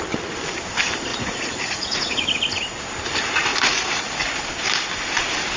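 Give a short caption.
Ears of green corn being snapped off their stalks by hand.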